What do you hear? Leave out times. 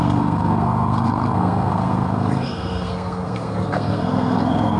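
A motor vehicle's engine running steadily, its hum swelling and easing, with a few faint short high chirps at intervals.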